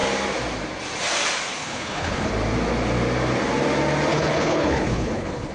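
Truck-mounted crane's engine revving up and down under load as the boom hoists a root-balled tree, easing off near the end, with a brief hiss about a second in.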